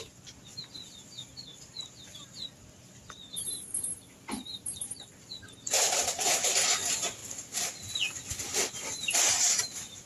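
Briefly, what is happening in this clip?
Birds chirping in the background, many short high calls.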